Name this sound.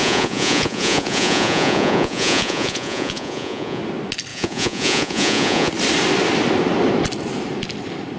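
fireworks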